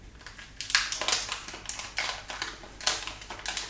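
Foil wrapper of a Pokémon trading-card booster pack being torn open and crinkled by hand, in several short crackling bursts.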